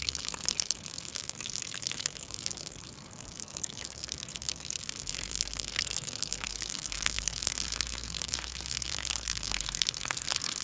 Soundscapes > Urban
Chorro de agua en poza
Water sound striking on a water surface.
field, Puchuncavi, water, recording, South, Chile, Valparaiso, America